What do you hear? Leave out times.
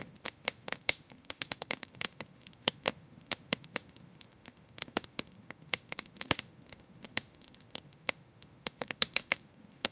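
Wood fire crackling.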